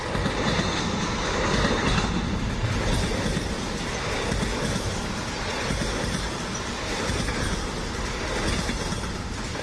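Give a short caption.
A long freight train of covered sliding-wall wagons rolls past close by, its steel wheels clattering over the rails in a steady run of clickety-clack.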